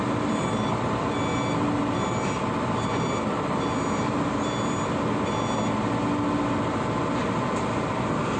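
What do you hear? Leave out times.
Komatsu PC78US-6 mini excavator's diesel engine running steadily while the boom and bucket are worked.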